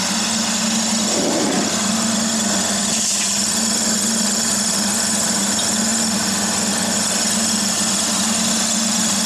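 Floating-fish-feed pellet extruder running steadily under its electric motor: a loud constant hum with a hiss over it as puffed pellets come out of the die.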